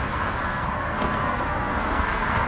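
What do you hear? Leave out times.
Steady road traffic noise from cars crossing the bridge, an even rushing sound that holds at one level throughout.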